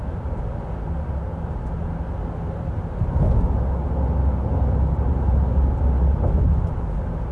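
Tyre and road noise heard inside the cabin of a 2023 Honda Ridgeline pickup at about 55 mph: a steady low rumble. About three seconds in it grows louder for some three seconds while the truck crosses a bridge, with a short bump as that stretch begins and another as it ends.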